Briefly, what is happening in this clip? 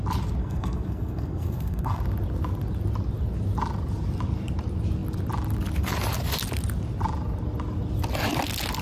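A squirrel at in-shell peanuts by a plastic tray.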